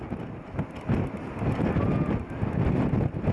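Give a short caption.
THAAD interceptor missile's solid rocket motor at launch: a loud, crackling rumble that swells and ebbs.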